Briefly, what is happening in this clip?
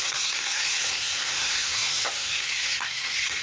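Meat frying in hot oil in a pan, a steady sizzle with a spatula stirring and scraping in short clicks.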